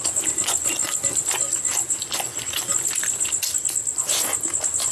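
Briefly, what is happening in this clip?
Wet, sticky squelching and clicking of a bare hand mashing and mixing rice with curry gravy on a plate, along with chewing and lip smacks from a full mouth. A faint steady high whine runs underneath.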